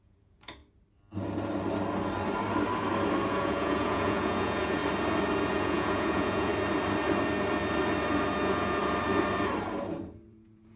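Warco 5-inch benchtop metal bandsaw running free with no cut at its maximum blade speed. After a click, the motor soft-starts about a second in with a rising whine, runs steadily for about eight seconds, then is released and winds down.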